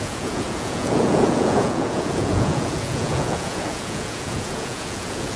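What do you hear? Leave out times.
A steady rushing noise like rain.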